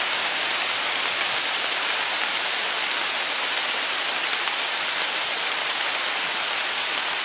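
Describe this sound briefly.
Heavy summer rain pouring down steadily: a dense, even hiss with the odd sharper drop.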